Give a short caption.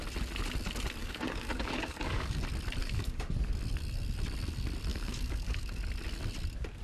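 Santa Cruz Nomad carbon mountain bike descending a dirt trail at speed: a steady wind rumble on the action camera's microphone, with tyre noise on dirt and the bike rattling and clacking over bumps.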